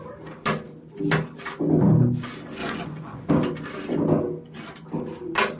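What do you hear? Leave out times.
Hand work on a small wooden disc and a sheet of sandpaper: a long run of quick, even scraping strokes, a short steady rub, and scattered light knocks and handling noises.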